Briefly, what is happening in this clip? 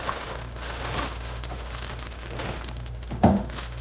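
Plastic bags rustling and crinkling as a bottle wrapped in a clear plastic bag is pulled from a black plastic bag and handled.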